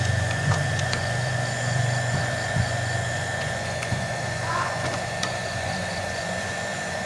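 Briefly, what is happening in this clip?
Small handheld craft heat tool (heat gun) running steadily, its fan blowing hot air with a steady high whine over the rush of air, as it shrinks a plastic seal onto a bottle cap.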